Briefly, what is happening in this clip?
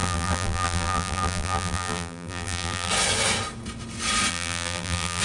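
Coarse salt scoured around a cast iron skillet with a scrub sponge: a continuous gritty scraping in rapid strokes.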